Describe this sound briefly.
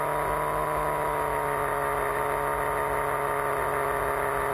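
Motor and propeller of an FPV flying wing, heard from its onboard camera over rushing wind.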